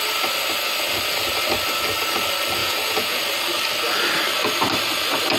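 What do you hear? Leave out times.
Tape transport of an opened LG MG-24 VHS VCR running with a tape playing: a faint steady whir.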